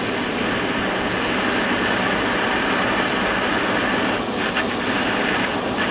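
Small handheld gas torch burning steadily, its flame held on two stainless steel handles in a vise to bring them up to soldering heat. A faint brief click about four seconds in.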